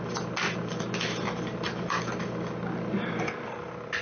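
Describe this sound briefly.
Tarot cards being handled and shuffled by hand: an irregular scatter of soft snaps and flicks.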